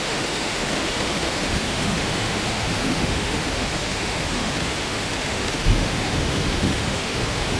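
Steady rain with low rolling thunder. A short, sharper thunder jolt comes just past the middle, and a heavier rumble builds near the end.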